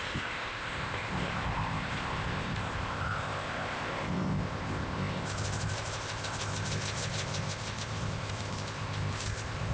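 Seasoning shaker shaken over raw meat: a fast run of light rattling ticks that starts about halfway through, over a steady low background hum.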